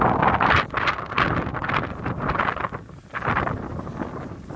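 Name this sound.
wind noise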